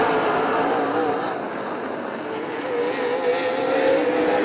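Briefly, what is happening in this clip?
Super late model stock cars racing around a short oval, their V8 engines climbing in pitch as they accelerate off the turns.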